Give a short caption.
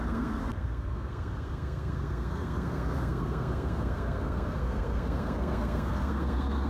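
Toll-road traffic: buses, trucks and cars passing at speed, a steady rumble of engines and tyres on wet asphalt.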